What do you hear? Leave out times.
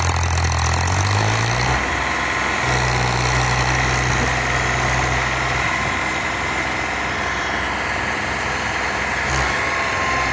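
Farmtrac Champion 42 tractor's diesel engine running under load while driving a nine-foot rotavator through the soil. It is a steady low drone whose pitch wavers slightly.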